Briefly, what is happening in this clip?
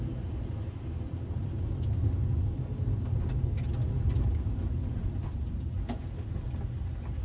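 A car driving, heard from inside the cabin: a steady low rumble of engine and tyres.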